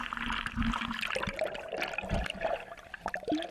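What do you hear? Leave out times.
Water churning and bubbling around a submerged action camera, with irregular muffled splashes and gurgles as the camera is jostled under the surface.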